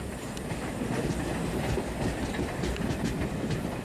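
Passenger coach running at speed, heard from inside at the window: a steady rumble of wheels on rail with irregular clicks and clatter from the wheels over the track.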